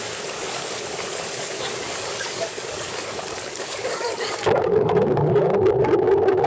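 Whirlpool spa jets churning the water with a steady hiss of bubbles and splashing. About four and a half seconds in, the sound turns suddenly muffled and louder as the microphone goes under the water, becoming a low, steady bubbling.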